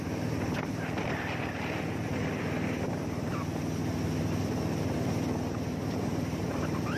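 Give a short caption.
Jet boat engine running with a steady low drone, wind buffeting the microphone over it, and growing gradually louder.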